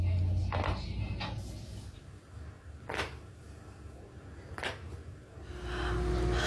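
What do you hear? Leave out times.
Neck joints cracking as the head is twisted by pushing on the chin.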